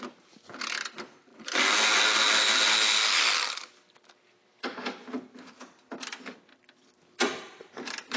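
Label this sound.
power ratchet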